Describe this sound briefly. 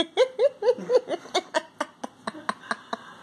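Domestic cat licking liquid off its paw.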